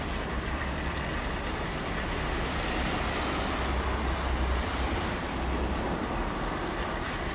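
Steady rainfall, an even hiss with no let-up, over a low rumble that swells for a moment about three and a half seconds in.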